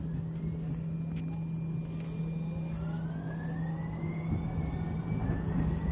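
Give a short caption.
Siemens S200 light rail vehicle accelerating.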